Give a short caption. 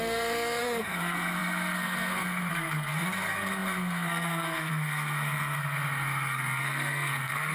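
Single-seater racing car's engine heard onboard at racing speed, its pitch climbing and falling with the throttle through corners.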